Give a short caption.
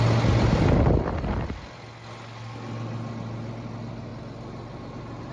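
The John Deere 8320R tractor's 9.0-litre six-cylinder diesel engine idling with a steady low hum.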